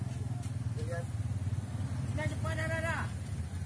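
A motor engine running steadily at idle, a constant low hum under the scene, with a voice heard briefly about two and a half seconds in.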